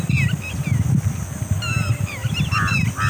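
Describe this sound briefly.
Birds calling repeatedly in short chirping notes.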